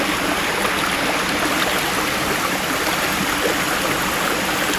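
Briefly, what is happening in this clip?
Shallow rocky stream, water running and splashing steadily over stones.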